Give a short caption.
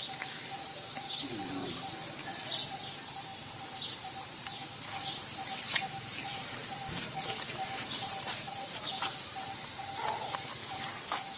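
Steady high-pitched drone of insects, with a thin pulsing tone underneath and scattered soft ticks. A few faint short calls come through now and then.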